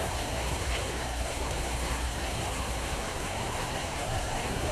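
Steady background noise: a constant low rumble under an even hiss, with one sharp click near the end.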